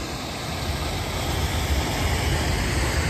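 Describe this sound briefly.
Steady, loud rushing noise of a stream pouring over a small weir, with a deep rumble underneath.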